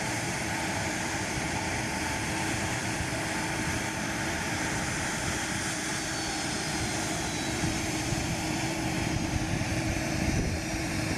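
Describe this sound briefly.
Jet aircraft engines running: a steady rushing noise with a constant whine.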